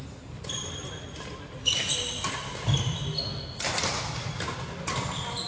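Badminton play on a wooden sports-hall floor: sneakers squeaking briefly and repeatedly, with sharp racket-on-shuttlecock hits, over a steady low hum. A heavier thump about three seconds in is the loudest sound.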